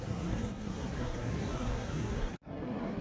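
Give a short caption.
Ocean surf breaking on the beach, with wind buffeting the microphone.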